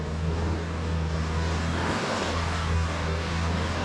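Boat engine running with a steady low drone, over the rush of water and wind.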